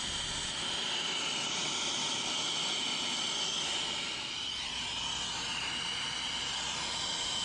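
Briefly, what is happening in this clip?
Air-acetylene brazing torch burning with a steady hiss as copper refrigerant piping is brazed onto a compressor.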